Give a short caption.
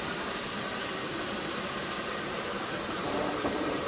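Steady steam hiss from a standing 1950 Hunslet-built J94 0-6-0 saddle tank steam locomotive.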